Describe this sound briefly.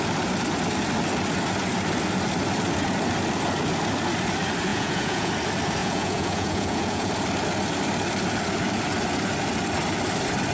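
Yanmar 82 rice combine harvester running steadily while it cuts and threshes rice: a continuous engine drone with the clatter of the threshing machinery.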